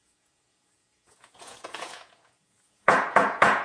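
Coffee beans rattling in a dosing cup as a few are tipped out to trim the dose. There is a soft rattle about one and a half seconds in, then three loud, sharp rattles in quick succession near the end.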